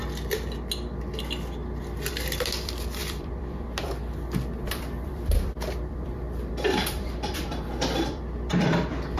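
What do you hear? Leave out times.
Intermittent clinks, knocks and rustles of dishes and kitchen items being handled.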